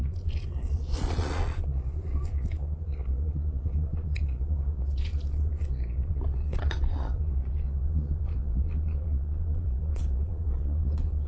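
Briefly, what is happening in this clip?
A person eating Paldo Bibimmen cold spicy noodles close to the microphone.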